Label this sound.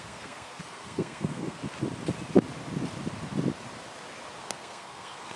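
horse hooves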